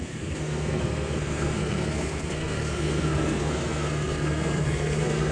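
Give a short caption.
Heavy diesel engines of beet-harvesting machinery running steadily.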